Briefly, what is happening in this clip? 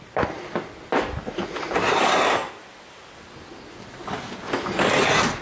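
A few knocks and footsteps.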